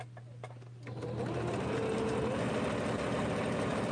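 Electric sewing machine running, stitching a seam through pieced quilt blocks. A few light clicks come first, then the machine starts about a second in and runs steadily.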